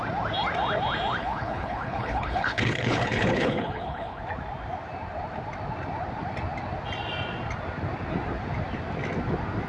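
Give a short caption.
Busy city street traffic heard from a rickshaw in slow traffic: a steady traffic din with scattered short vehicle horns.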